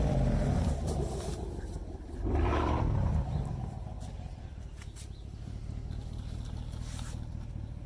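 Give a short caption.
Exhaust of a 2020 Chevy Silverado Trail Boss, straight-piped with the muffler and flapper valve deleted, idling after a cold start.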